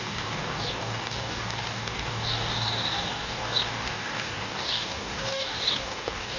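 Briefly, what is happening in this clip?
Rain falling in the open, a steady hiss.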